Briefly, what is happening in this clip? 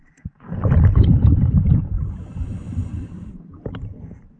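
Scuba diver breathing through a regulator underwater.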